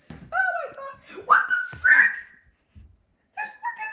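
A person's high-pitched, wordless voice making short squeaky calls that slide up and down in pitch, with a pause about three-quarters of the way through.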